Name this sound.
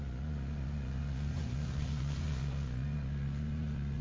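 UTV engine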